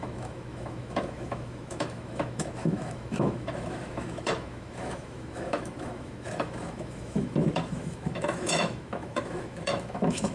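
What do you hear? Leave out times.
Scattered, irregular light clicks and short rustles as a wooden tapestry needle is worked over and under the warp threads of a wooden frame loom and yarn is drawn through.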